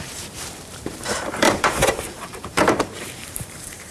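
A plastic engine-bay trim panel being handled and pressed into place. There are a few short plastic clicks and knocks, a cluster about one and a half seconds in and another near three seconds.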